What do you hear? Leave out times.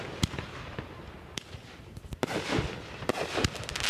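Consumer aerial fireworks going off shot after shot.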